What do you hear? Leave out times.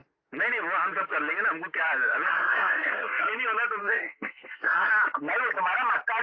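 Continuous talking with a thin, telephone-like sound.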